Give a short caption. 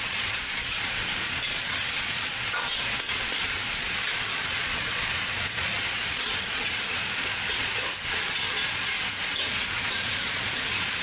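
Blended spice paste of turmeric, shallots, garlic and galangal sizzling in hot oil in a stainless-steel wok while it is fried for the base of a curry, stirred with a metal slotted spatula that ticks and scrapes against the pan.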